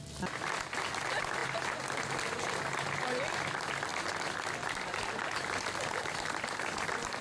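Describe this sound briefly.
Crowd applauding, many hands clapping.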